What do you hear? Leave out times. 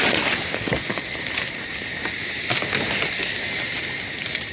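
Footsteps crunching through dry leaf litter and brushing through undergrowth, with scattered crackles and twig snaps.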